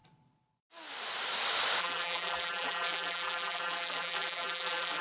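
Shallow river rushing over rocks and small rapids: a steady, even rush of water that fades in about a second in.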